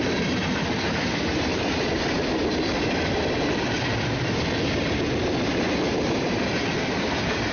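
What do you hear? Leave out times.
Freight cars of a mixed manifest train (boxcars, covered hoppers, tank cars) rolling past at speed: a loud, steady rumble of steel wheels on the rails with rapid clicking as the wheels run over the rail joints.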